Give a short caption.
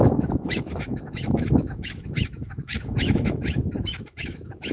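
Chukar partridges calling.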